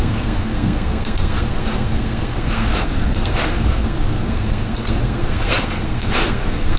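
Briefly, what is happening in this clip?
Scattered, irregular clicks of a computer mouse and keyboard over a faint low hum.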